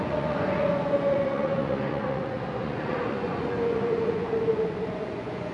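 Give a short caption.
A Taiwan Railways EMU500 electric commuter train running slowly into a station and slowing down.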